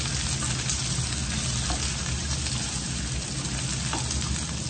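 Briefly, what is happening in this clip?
Sliced onions sizzling in hot mustard oil in a non-stick frying pan as they are sautéed toward soft, stirred with a wooden spatula that clicks and scrapes against the pan now and then.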